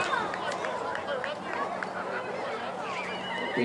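Spectators and players at a youth football game calling out: scattered high, gliding shouts and voices over the field, with a few sharp clicks.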